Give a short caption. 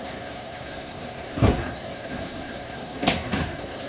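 Cod fillets sizzling on a griddle.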